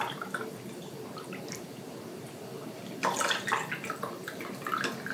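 Chicken broth being ladled through a small sieve and funnel into glass canning jars: liquid trickling and dripping, louder for a moment about three seconds in.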